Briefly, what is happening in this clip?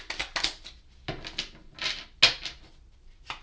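A deck of tarot cards being shuffled by hand: quick runs of soft card clicks and flicks.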